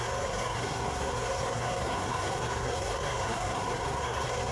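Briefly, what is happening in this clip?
Hydraulic press's pump motor running steadily with the ram at rest, an even mechanical hum.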